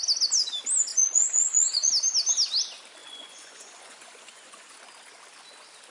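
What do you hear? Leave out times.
Eurasian wren (winter wren) singing.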